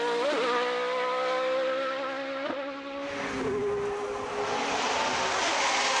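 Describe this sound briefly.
Hill climb race car engines at full throttle, each rising in pitch and dropping back at the gear changes as the cars climb the course.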